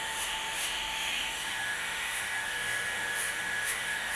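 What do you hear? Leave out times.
Electric hair clipper fitted with a number one clipper comb running with a steady buzz while cutting short hair at the nape. Short, crisp crackles through the buzz as the blades pass through the hair.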